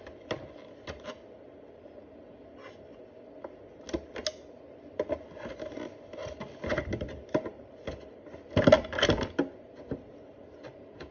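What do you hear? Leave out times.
Cardboard box and moulded plastic packaging being handled, with irregular clicks, scrapes and rustles as the plastic tray holding a device and adapter is lifted out.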